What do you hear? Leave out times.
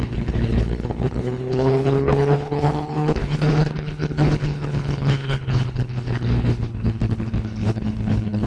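Sport motorcycle engine running through an Austin Racing aftermarket exhaust while being ridden through bends. Its pitch rises and falls several times as the throttle is opened and eased off.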